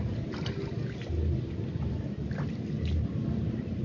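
Wind rumbling on the microphone in gusts, swelling about every second and a half, with a few short clicks.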